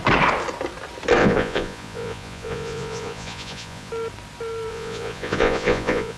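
A desk telephone set down on a table with a few knocks and handling clicks. Then a steady telephone dial tone from the handset, starting about two seconds in and coming in a short-long pattern that repeats about every two seconds, the Italian dial-tone cadence.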